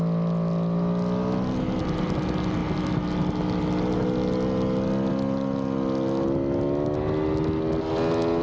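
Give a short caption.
2018 Aprilia RSV4's 65-degree V4 engine at high revs on a race track, its note climbing and dropping sharply at upshifts several times and sagging as the bike slows for corners, with wind rush over the bike.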